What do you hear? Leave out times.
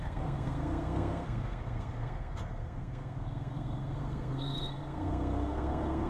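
Hartford Leopard 223 cruiser's 223 cc single-cylinder engine running at low road speed, heard from the saddle, its note rising and falling a little as the throttle changes.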